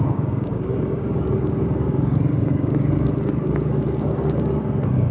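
Small motor scooter engine running steadily while being ridden, heard from the rider's seat, with scattered clicks over it.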